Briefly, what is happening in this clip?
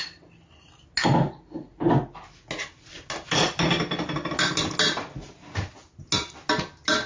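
Metal kitchen utensils and cookware clinking and knocking.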